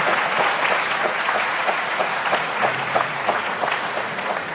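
Audience applauding in a snooker arena, a dense patter of hand claps that thins out and fades near the end.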